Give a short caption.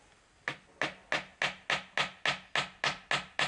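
A hammer driving nails into a wooden board: four blows, a short pause.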